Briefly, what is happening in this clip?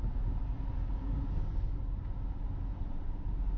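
Steady road and engine noise inside a moving Ford Explorer SUV's cabin: a low rumble with tyre hiss.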